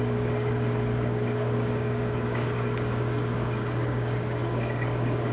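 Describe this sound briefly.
A reef aquarium's pumps and circulating water: a steady low hum with water running and splashing.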